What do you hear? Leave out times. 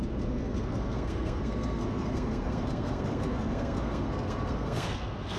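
Steady drone of a ship's running main diesel engine.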